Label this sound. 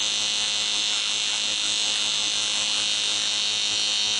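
TIG welder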